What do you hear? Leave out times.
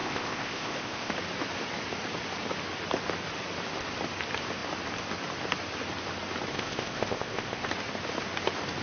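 Jet airliner cabin noise in flight: a steady, even rushing hiss with scattered faint crackles.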